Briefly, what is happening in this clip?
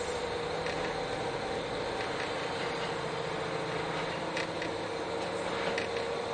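Interior sound of a KiHa 40 diesel railcar: its diesel engine gives a steady, unchanging drone, with a few faint clicks and rattles scattered through it.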